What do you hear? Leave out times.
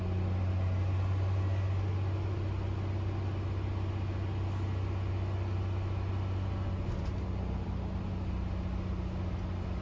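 Dennis Trident double-decker bus heard from the upper deck while under way: a steady engine and drivetrain drone with faint whines and a few light rattles.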